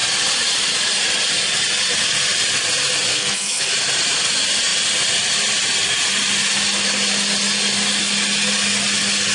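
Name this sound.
CNC router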